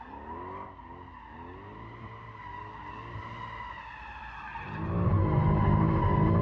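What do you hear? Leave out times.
Mercedes-Benz C63 AMG 507 Edition's 6.2-litre V8 revving up and down in a drift while the rear tyres squeal steadily.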